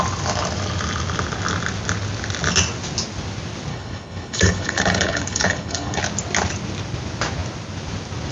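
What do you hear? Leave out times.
A metal spoon clinking against a ceramic mug.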